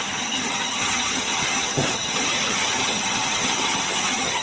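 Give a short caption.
Large sawmill band saw ripping lengthwise through a mahogany log, a loud, steady hiss of cutting with no pauses.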